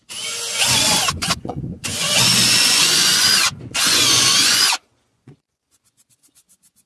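Milwaukee cordless drill boring a long bit down through the roofing into the wood beneath for a lag-bolt pilot hole. It runs in several bursts with short stops, its whine wavering in pitch under load, and the sound is sped up to double speed.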